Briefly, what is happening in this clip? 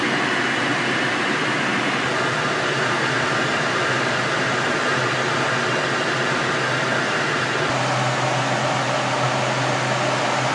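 Steady rushing cockpit noise inside a T-38 Talon in flight, the airflow and twin J85 turbojets blending into an even roar. Its tone shifts abruptly several times.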